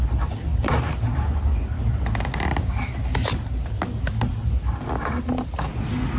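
Thin printed cereal-box paperboard crinkling and clicking as fingers fold and pinch a tiny box into shape: a few scattered faint crackles, the sharpest about three seconds in, over a low hum.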